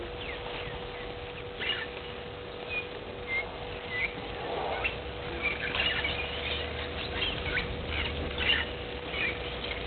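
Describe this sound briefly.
Small birds chirping and calling in short, scattered notes over a steady faint hum.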